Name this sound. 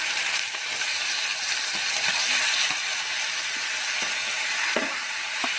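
frying food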